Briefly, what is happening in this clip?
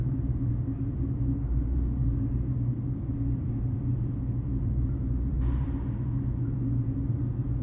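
Steady low hum of running machinery.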